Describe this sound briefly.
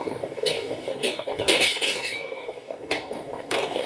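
Hot water poured into a metal pot of rice, chicken and potatoes while a steel ladle stirs it, the ladle clinking against the pot several times over a steady wash of liquid noise.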